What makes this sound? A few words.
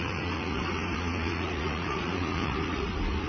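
truck engine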